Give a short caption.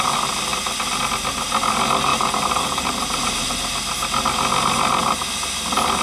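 A sport-fishing boat's engines drone steadily under the hiss and rush of the wake while trolling, the sound swelling and easing with the sea.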